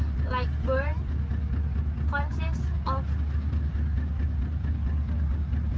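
A young woman's voice speaking in short phrases during the first half, over a steady low rumble.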